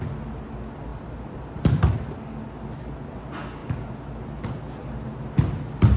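A ball being struck and hitting hard surfaces in an indoor game: an irregular string of sharp thuds and knocks, the loudest about one and a half seconds in and again near the end, over a steady low hum.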